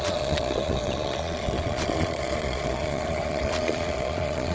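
Water lapping and slapping against the hull of an anchored boat, with a steady hum underneath and a few faint clicks.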